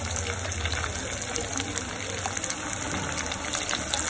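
Punugulu (fritters of Maggi noodles in gram-flour batter) frying in well-heated oil in a kadai: a steady sizzle with fine crackling.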